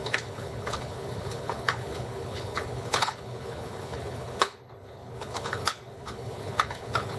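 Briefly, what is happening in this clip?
Irregular plastic clicks and clacks from the front control-panel housing of an HP Officejet R80 printer as it is worked loose with a small tool, a few of them louder snaps, over a steady low hum.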